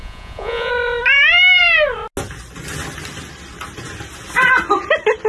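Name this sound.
cat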